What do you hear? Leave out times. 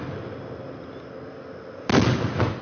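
Aerial fireworks shells bursting.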